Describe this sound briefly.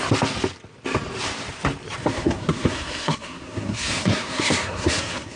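Irregular knocks, scuffs and scrapes against a wooden crate and loose earth as it is handled while a giant armadillo moves out of it, with some low voices.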